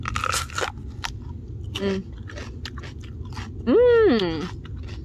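Crisp bites and chewing of a raw, ripe sweet pepper, crunching sharply in the first second or so. About four seconds in, the eater gives a drawn-out hum that rises then falls in pitch.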